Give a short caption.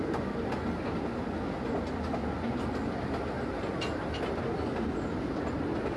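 Taipingshan Bong Bong train, a small diesel narrow-gauge forest train, running steadily along the track, heard from aboard a carriage: a continuous rumble of motor and wheels with scattered clacks from the rails.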